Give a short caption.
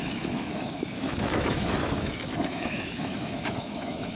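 MSR WhisperLite liquid-fuel camping stove burning steadily under a homemade aluminium oven, a continuous roar.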